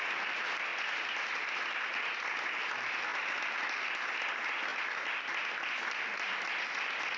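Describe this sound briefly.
A seated audience applauding steadily.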